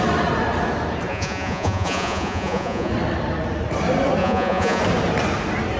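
Voices talking in a large, echoing indoor sports hall, with a few sharp clicks and knocks from play on the badminton courts, about four of them spread through the few seconds.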